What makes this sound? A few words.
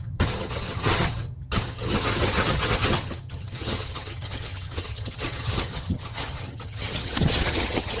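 plastic bag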